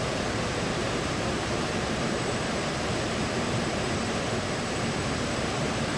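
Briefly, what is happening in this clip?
PR 5000 VG marquee washing machine running: a steady, loud, even rush of water and machinery, with a thin high whine over it.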